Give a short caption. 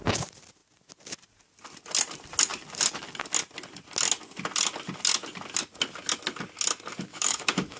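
Hand work in a car's engine bay: irregular clicks, taps and rattles of tools and plastic parts being handled and screwed down while a washer pump and its hoses and wiring are fitted.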